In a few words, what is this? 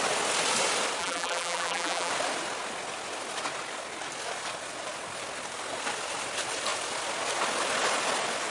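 ocean waves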